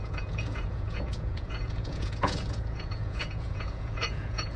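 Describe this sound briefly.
Steel chain links and a shackle clinking and rattling as they are handled and rigged, in scattered short clinks. Under them a heavy truck engine runs steadily.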